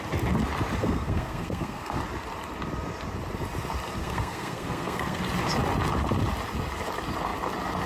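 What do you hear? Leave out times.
Gusty wind on the microphone over a pickup's faint running engine.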